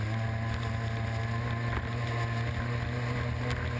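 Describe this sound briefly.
Racing boat engine running hard at speed, heard onboard over the rush of water and spray. The pitch holds steady for most of the time.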